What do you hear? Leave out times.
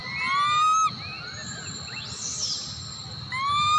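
Young macaque crying.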